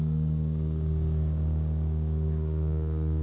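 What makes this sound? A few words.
propeller plane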